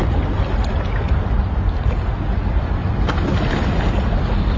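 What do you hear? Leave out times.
Sea water sloshing and lapping against the boulders of a rocky shore, swelling now and then, with a steady low rumble of wind on the microphone.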